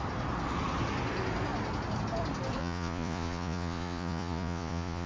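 City street ambience: a steady rumble of traffic, with indistinct voices of passers-by talking.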